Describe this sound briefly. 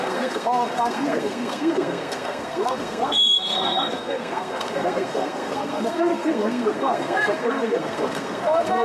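Many voices of players and spectators shouting and talking over one another at a water polo game.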